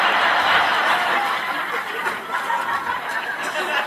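Audience laughing at a stand-up punchline, loudest at the start and slowly dying down.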